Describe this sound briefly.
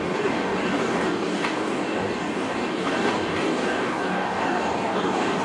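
Freight train of tank cars rolling steadily past a level crossing: a loud, even rumble of steel wheels on the rails.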